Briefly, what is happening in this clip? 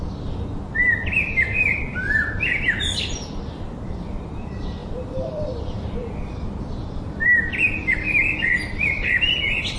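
Birdsong.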